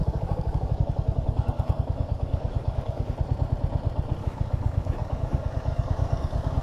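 Royal Enfield Hunter 350's single-cylinder engine running at low speed in a steady, even beat as the motorcycle rides slowly over a rough dirt track.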